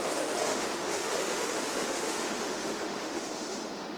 Sound effects > Natural elements and explosions
gusts on plastic net 1
Gusts on plastic net. A plastic net is set in a appropriated place under a stong wind during low tide.
effect, field-recording, gale, gust, gusts, natural, net, plastic, storm, Villard, weather, wind, windy